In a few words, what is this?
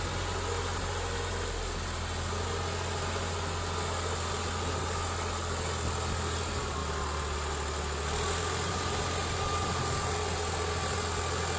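tractor engine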